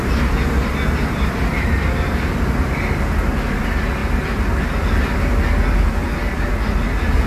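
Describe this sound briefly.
Scania DC09 five-cylinder diesel engine of a Scania K250UB midibus running under way, with road noise, heard from the rear of the passenger cabin as a steady low rumble.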